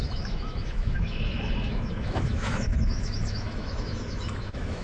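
Small birds chirping repeatedly in the background, with one short steady high note about a second in, over a constant low rumble. A single thump about three seconds in is the loudest sound.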